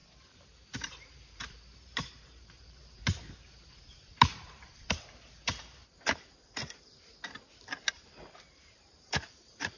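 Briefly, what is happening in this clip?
Repeated chopping.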